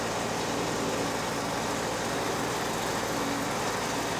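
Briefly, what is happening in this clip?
Engine running at a steady speed.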